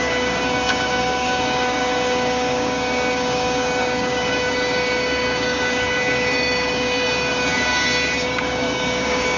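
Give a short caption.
Multiple rip saw and double-sided planer moulder running and cutting solid wood: a steady machine whine from the spinning saw blades and cutter heads over a continuous rough cutting noise.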